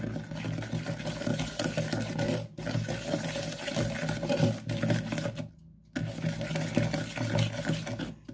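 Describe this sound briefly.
Wooden spoon beating egg yolks with sugar in a plastic bowl.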